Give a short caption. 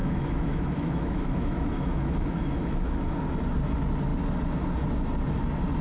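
Sonofresco 1 kg Profile fluid-bed coffee roaster running with its gas burner on: a loud, steady rush of hot air from the blower keeping the beans moving during first crack.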